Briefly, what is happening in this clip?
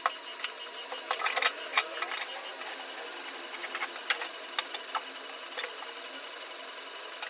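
Irregular clicks, knocks and clatter of plastic fridge containers and packaging being handled and washed at a kitchen sink.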